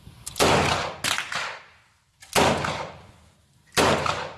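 A revolver firing three loud shots, about one and a half to two seconds apart, each with a short echoing tail. A fainter crack comes just after the first shot.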